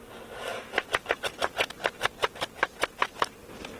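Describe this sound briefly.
Chef's knife slicing a carrot into thin rounds on a wooden cutting board.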